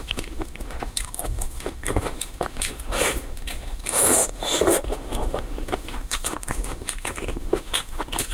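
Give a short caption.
Close-miked mouth sounds of a person eating sea snails in sauce: a continuous run of small wet clicks and smacks of biting and chewing.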